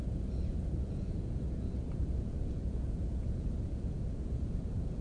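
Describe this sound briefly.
A steady low rumble runs throughout.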